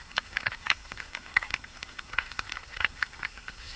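Rapid, irregular light clicking and ticking, several clicks a second, over a low steady rumble.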